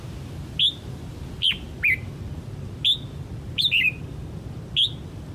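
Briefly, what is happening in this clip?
Red-whiskered bulbul giving flock-calling calls.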